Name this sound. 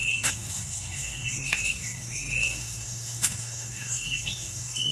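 songbird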